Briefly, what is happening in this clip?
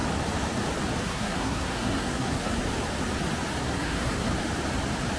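Fast mountain stream rushing over boulders in white-water rapids: a steady, unbroken rush of water.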